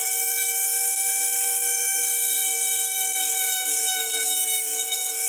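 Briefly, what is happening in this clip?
Small electric drill running with a steady whine as it bores a hole through a model's hull.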